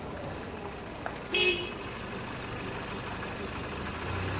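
Street traffic noise with one short car horn toot about one and a half seconds in. A low engine hum comes in near the end.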